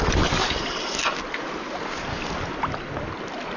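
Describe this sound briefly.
Steady rush of river water.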